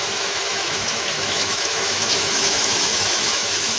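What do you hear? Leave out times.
Potato fries deep-frying in hot oil in a metal pan, a steady sizzling and bubbling.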